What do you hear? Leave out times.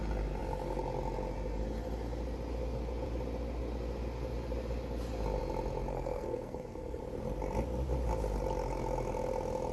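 Domestic cat purring close up while being stroked.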